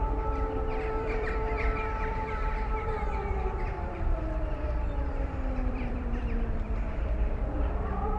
Utena, Lithuania, testing the sirens
testing the public warning and information system
19 October, ~12:00